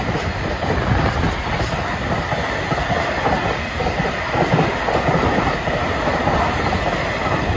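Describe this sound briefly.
Freight train of tank wagons passing close, its wheels running on the rails with a steady high-pitched ring.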